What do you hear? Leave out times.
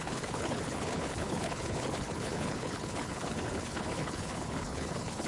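Steady helicopter engine and rotor noise with a thin constant whine, heard from aboard.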